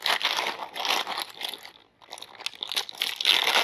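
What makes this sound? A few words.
plastic bag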